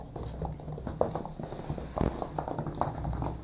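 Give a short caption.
An adult cat and kittens shifting about in a cardboard box close to the microphone. A run of irregular soft clicks and scuffs from licking and from paws on the cardboard, over a low rumble that comes and goes.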